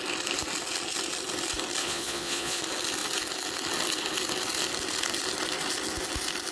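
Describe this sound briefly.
Shielded metal arc (stick) welding with a 1/8-inch E6010 electrode on reverse polarity at 85 amps, running the root pass vertical-up. The arc gives a loud, steady crackle with scattered sharp pops.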